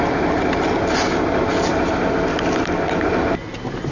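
Steady hum of a car idling, heard inside the cabin, with three light clicks a little after two and a half seconds. It drops sharply in level about three and a half seconds in.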